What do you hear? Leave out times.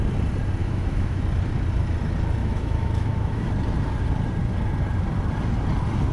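Motorcycle ridden at steady city speed: a continuous rush of wind on the helmet-mounted microphone over the running engine and road noise.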